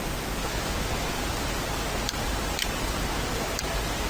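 Three sharp computer mouse clicks, a little over two seconds in, then half a second and a second apart, over a steady microphone hiss.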